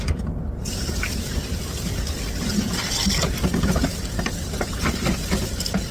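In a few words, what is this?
tap water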